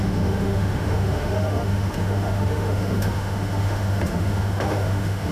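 Schaerer Coffee Soul automatic coffee machine running between dispensing stages: a steady low hum with a few sharp clicks, the loudest about four and a half seconds in.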